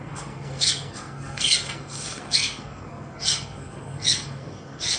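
A bird calling again and again: six short calls, each sliding down in pitch, about one every 0.8 seconds, over a low steady hum.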